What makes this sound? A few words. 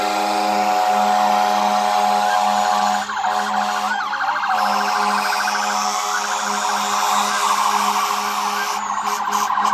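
siren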